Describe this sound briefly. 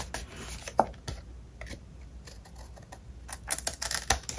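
Scissors snipping off excess paper and ribbon ends along the edge of an envelope page: a series of short, quiet snips.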